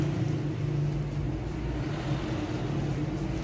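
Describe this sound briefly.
Large electric dough mixer running with a steady low hum, while flour is shaken from a sack into its bowl, with rustling of the sack now and then.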